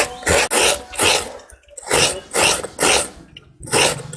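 Half a coconut scraped against the serrated coconut scraper of a bonti, a run of short rasping strokes about two a second, with two brief pauses.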